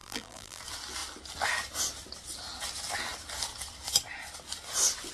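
Breathy huffing and blowing out through the mouth from eating very spicy food, in a few separate puffs. A metal spoon clinks and scrapes on a ceramic plate in between.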